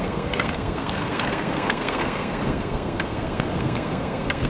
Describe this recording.
Wind in green houses and birds, Zoom H6